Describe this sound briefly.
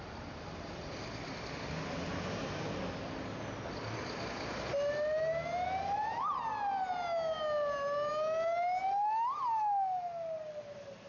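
Fire engine sirens on an alarm run.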